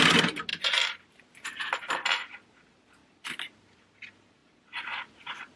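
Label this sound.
sewing machine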